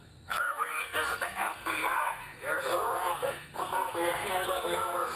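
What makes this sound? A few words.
megaphone siren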